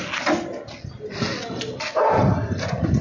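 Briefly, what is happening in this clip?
Concrete blocks knocking and scraping as they are lifted and set down onto a stack.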